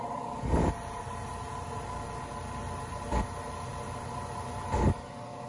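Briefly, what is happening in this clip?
Two laundry spin dryers, a Colormaq and an Arno, spinning together with a steady motor whine. A few short thuds break in.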